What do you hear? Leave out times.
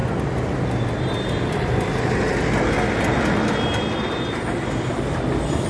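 Road traffic: vehicle engines running and tyres on the road.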